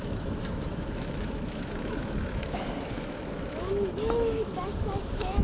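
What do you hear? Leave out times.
Steady rush of wind over the microphone and bicycle tyres rolling on a paved path while riding.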